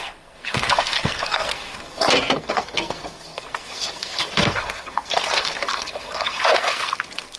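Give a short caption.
Irregular bursts of splashing and sloshing water, with knocks against the boat, as a hooked crappie is brought to the boat and aboard.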